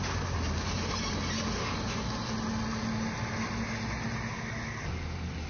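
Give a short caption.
Heavy diesel goods trucks passing close by on a highway.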